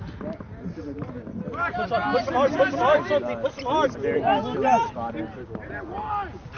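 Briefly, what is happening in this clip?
Several voices shouting and calling out, unclear and overlapping, from players and spectators at a rugby sevens match.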